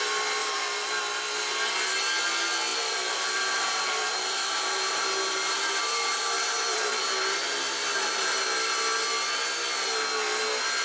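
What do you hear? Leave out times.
Circular saw ripping along a wooden beam at a 15-degree bevel, with the blade set almost to full depth.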